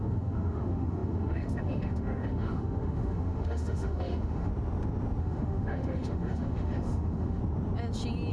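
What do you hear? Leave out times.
Steady low road and engine drone inside a moving car's cabin, with a woman talking over it.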